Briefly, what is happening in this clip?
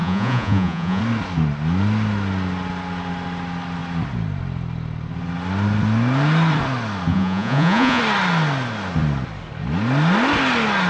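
Porsche 911 GT2 RS's twin-turbo 3.6-litre flat-six revved repeatedly while stationary.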